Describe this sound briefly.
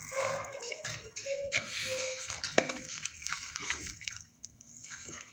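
Dogs barking in a shelter kennel block, faint and irregular, with a couple of sharp clicks.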